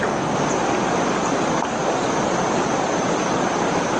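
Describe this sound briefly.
Steady rush of a flowing river, with a few brief sharp clicks over it.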